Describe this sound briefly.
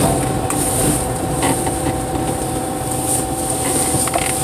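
Low, steady car-cabin rumble with a faint constant hum and occasional small clicks and knocks.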